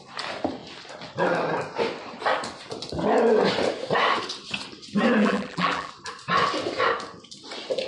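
Dogs in rough play, barking in a rapid series of short outbursts, loudest about halfway through.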